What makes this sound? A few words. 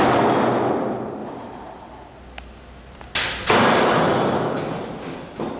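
crash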